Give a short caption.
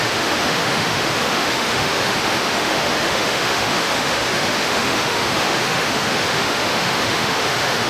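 A mountain stream running over rocks: a steady, even rush of water.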